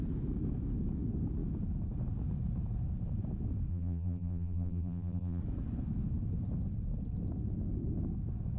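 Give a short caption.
Airflow from a tandem paraglider in flight buffeting an action camera's microphone: a loud, steady, low rumble of wind noise.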